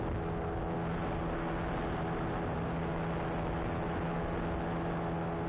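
Small outboard motor on an inflatable boat running at a steady, unchanging speed, with water rushing along the hull.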